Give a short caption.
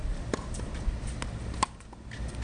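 Tennis ball struck by a racket and bouncing on a hard court in a practice rally.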